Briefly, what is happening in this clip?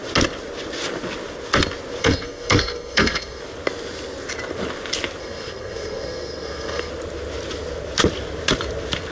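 Hatchet blows into an animal's head on a wooden board: sharp, irregular chops, some in quick runs of three or four.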